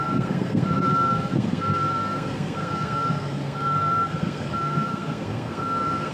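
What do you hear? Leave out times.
Construction equipment's warning alarm beeping steadily.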